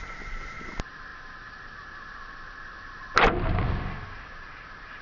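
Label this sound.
crickets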